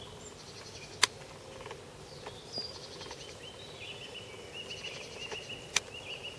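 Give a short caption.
Small birds singing and chirping in quick warbling phrases, with a dozen or so sharp clicks scattered through. A faint steady low hum runs underneath.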